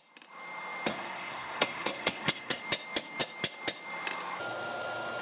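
Hand hammer striking a red-hot steel bar on an anvil: a single blow about a second in, then a quick, even run of about ten blows, setting down the shoulder of a tong jaw at 45 degrees to form the bolster. A steady rushing noise runs underneath.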